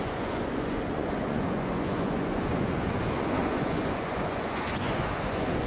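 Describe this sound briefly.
Flood-level whitewater rushing around a kayak running a river waterfall and rapids, heard close up from the paddler's chest.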